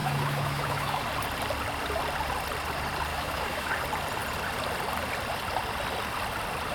TaoMi River, 桃米里 Nantou County - Next to the stream
Bird calls, Stream sound
Zoom H2n MS+XY